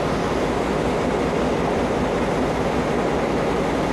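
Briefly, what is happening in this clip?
The diesel engine of 42 class locomotive 42103, an EMD 567 two-stroke, running with a steady, even note as the locomotive draws its carriages slowly by.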